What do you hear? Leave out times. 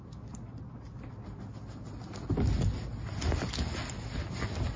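Soft thumps and fabric rustling from a cat grabbing and pawing at a plush shark toy in a fabric cat tunnel.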